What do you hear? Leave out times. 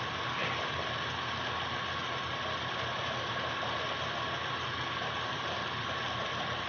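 Steady background hiss, room tone or recorder noise, with a faint constant high tone running through it. No distinct handling sounds stand out.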